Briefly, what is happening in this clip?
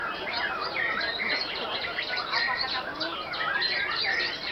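Many caged songbirds hung together, singing at once: a dense, continuous tangle of overlapping chirps, trills and whistles, with faint crowd murmur beneath.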